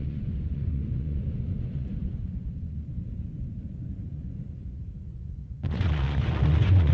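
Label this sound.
music intro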